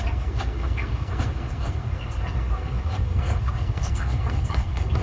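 Derwent Drawing Pencil scratching faintly across sketchbook drawing paper in many short shading strokes, over a low steady hum.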